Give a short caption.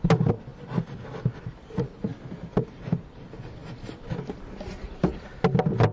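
Irregular knocks and bumps from handling wooden beehive equipment.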